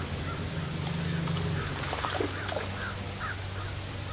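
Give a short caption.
Birds calling in short, repeated chirps over a low steady hum.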